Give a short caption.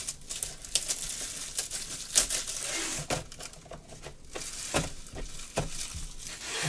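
A few sharp knocks on a tabletop.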